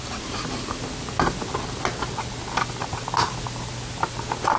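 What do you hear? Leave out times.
Plastic parts of an HO-scale boxcar kit clicking as the underframe is pressed into the shell, its tabs snapping into the indents inside the body. Scattered light clicks.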